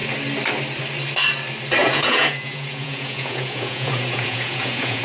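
Metal spatula scraping and clanking against a wok as pieces of chicken are stirred, with several strokes in the first half. A light sizzle and a steady low hum run underneath.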